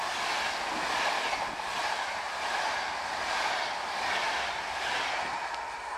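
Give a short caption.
Express passenger train behind an EP09 electric locomotive passing through the station at speed.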